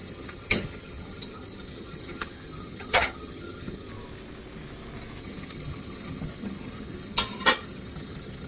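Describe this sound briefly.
A pot of chicken broth at a rolling boil gives a steady bubbling hiss. A few sharp metal clinks against the cookware come through it.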